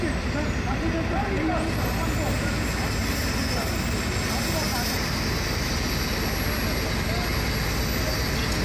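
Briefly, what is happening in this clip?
Steady low rumble of a large mobile crane's engine running during a heavy lift, with distant voices over it.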